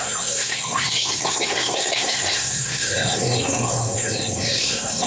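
Birds chirping: repeated short, high calls that fall in pitch. About one to three seconds in there is also a quick run of clicks.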